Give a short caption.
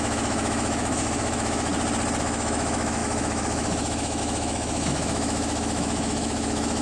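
The BJR F 3800 tractor's Lombardini 5LD 825-2 five-cylinder diesel engine running steadily at working speed, close up, while the tractor drags a box blade through loose soil.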